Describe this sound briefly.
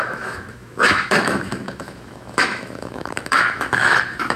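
A hockey stick clacking against a puck and a hard floor: sharp knocks at an irregular pace throughout.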